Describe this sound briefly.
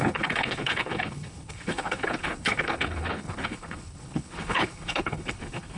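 Allen wrench turning and seating T-slot bolts on a steel molle panel.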